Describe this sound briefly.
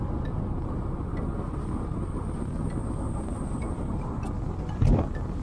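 Steady engine and road noise inside the cabin of a Fiat 500 on the move.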